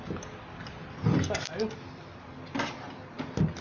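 Wooden picture frames with plastic backing boards knocking and clattering against a wooden table as the joined set is handled and turned over: a cluster of sharp knocks about a second in, then a few more near the end.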